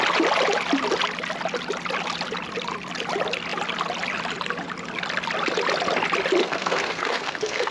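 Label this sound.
water splashing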